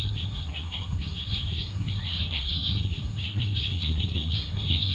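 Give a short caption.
Steady, continuous chorus of forest insects, a high even trill without a break, over a low rumble, with a couple of brief faint chirps.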